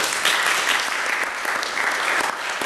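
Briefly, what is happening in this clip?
Brief hush.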